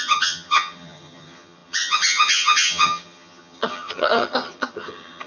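Squeaky dog toy squeaked over and over, in three bursts of rapid squeaks each a second or more long, with short pauses between.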